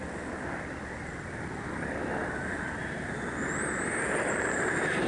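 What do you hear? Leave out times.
Traxxas E-Maxx electric RC monster truck driving over loose gravel.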